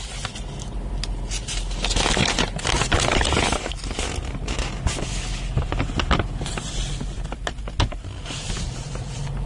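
Paper rustling as the pages of a printed user manual are handled and turned, loudest between about one and a half and three and a half seconds in. A few sharp taps follow, the loudest about seven and a half seconds in.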